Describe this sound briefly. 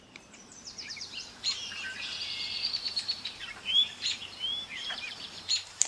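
A plastic piping bag crinkling and crackling as it is handled.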